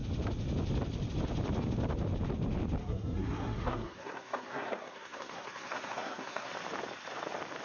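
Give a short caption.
Boeing CH-47 Chinook tandem-rotor helicopter running: steady, heavy rotor and turbine-engine noise.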